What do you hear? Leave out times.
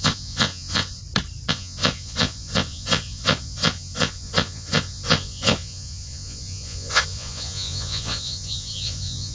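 Hammer driving a wooden stake into the ground.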